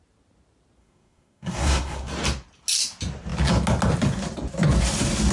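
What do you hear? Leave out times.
A large cardboard shipping box being pulled open by hand: packing tape along the top seam comes away and the stiff flaps scrape, crackle and fold back, with many sharp clicks.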